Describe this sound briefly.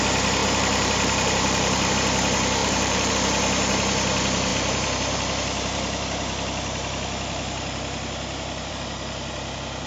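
Massey Ferguson 135 three-cylinder Perkins diesel engine in a Broomwade compressor idling steadily.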